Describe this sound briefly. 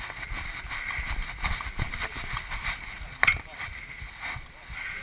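Footsteps on a dirt road heard from a body-worn camera, with the camera jostling.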